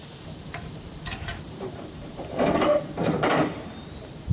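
Metal clicks and clacks from the falling-block action of a Lyman Ideal Sharps rifle being worked by hand: a few light clicks, then a louder clatter about two and a half to three and a half seconds in.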